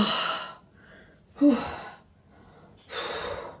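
A woman breathing out heavily three times through pursed lips, about a second and a half apart, the second the loudest; the breathing of someone uncomfortably bloated after drinking a lot of fizzy drink.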